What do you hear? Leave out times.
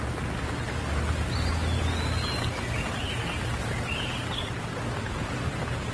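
Steady rain falling, with drops pattering on leaves and surfaces.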